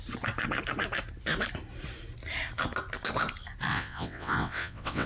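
Soft mouth noises of pretend eating: quiet, irregular smacking and chewing clicks, with a few faint brief vocal sounds.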